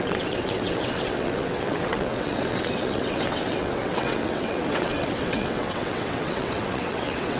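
Forest ambience: a steady low hiss with scattered faint, short high chirps and calls.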